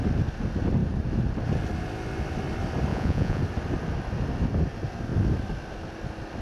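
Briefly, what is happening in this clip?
Wind buffeting a motorcycle rider's external action-camera mic while riding, over the bike's running engine.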